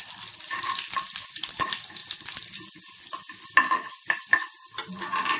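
Cumin seeds sizzling in hot oil in a pan, stirred with a spatula, with several sharp taps of the spatula against the pan.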